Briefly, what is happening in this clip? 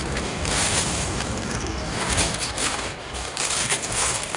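A bristle brush scrubbing oil paint onto a canvas board in short, scratchy strokes, coming in three bunches with brief pauses between.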